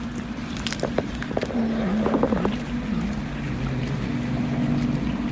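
Cats chewing raw fish: scattered wet clicks and crunches, clustered a little past the middle. Under them runs a steady low hum whose pitch dips a few times.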